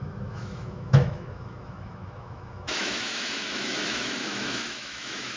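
A baking tray pushed into an oven over a low hum, with a single clunk about a second in. A steady hiss follows after a cut, a little past two and a half seconds in.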